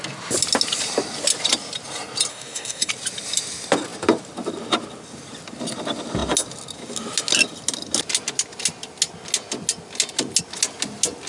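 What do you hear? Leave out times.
Hand tools working PEX water tubing and brass fittings.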